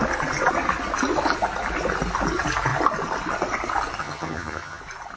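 Pond water trickling and gurgling with irregular bubbling, fading out near the end.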